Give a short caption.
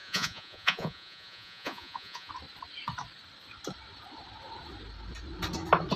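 Scattered small clicks and taps over a steady faint hiss.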